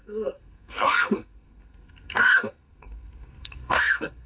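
A man gagging and retching in disgust at the taste of Vegemite: three short, harsh cough-like heaves, about a second and a half apart.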